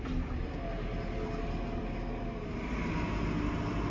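Diesel engine of a JCB telehandler running steadily, heard from inside the cab. It picks up slightly about three seconds in.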